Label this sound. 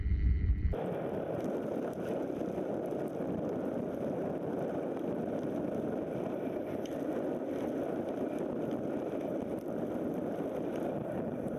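bicycle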